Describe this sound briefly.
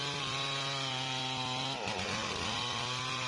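Stihl MS440 two-stroke chainsaw cutting through a mahogany log at full throttle.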